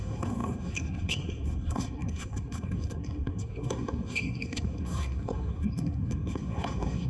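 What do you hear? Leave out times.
Tennis balls struck hard by racquets and bouncing on a hard court during a baseline rally.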